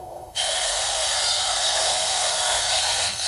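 A steady hiss that starts suddenly less than half a second in and runs on evenly.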